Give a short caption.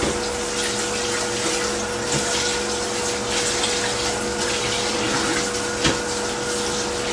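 Pieces of lamb offal sizzling steadily as they fry slowly in a pan, over a steady hum, with a few light clicks.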